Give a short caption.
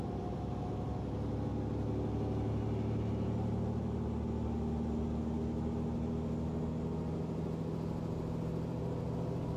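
Mercedes-Benz O530 Citaro bus's rear diesel engine, with its Voith automatic transmission, running under way, heard from directly above the engine.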